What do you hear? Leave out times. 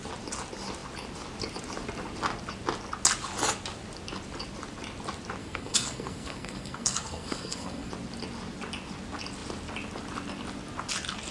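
Close-miked eating.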